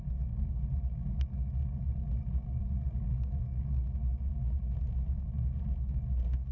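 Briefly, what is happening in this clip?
Steady low rumble of wind buffeting a bike-mounted action camera's microphone while riding, mixed with tyre noise on asphalt, with a few faint ticks.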